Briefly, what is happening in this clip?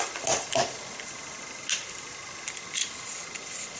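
Small clicks and ticks of the Eleaf iJust Start's tank being handled and screwed onto its battery by hand.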